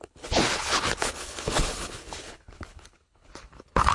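Tissue paper rustling and crinkling as it is handled, with a sudden sharp knock near the end.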